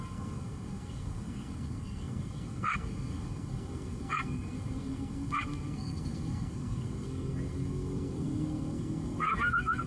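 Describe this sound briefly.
Coyote barking and yipping.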